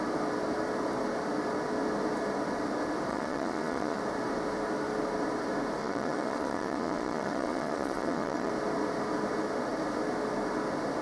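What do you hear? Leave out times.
Cooling fans of a Bay Networks 28115/ADV network switch running during boot-up: a steady, loud whir with a faint hum tone that drops in and out.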